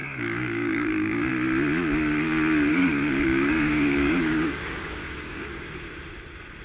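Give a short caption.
Motocross bike engine ridden hard on a sand track.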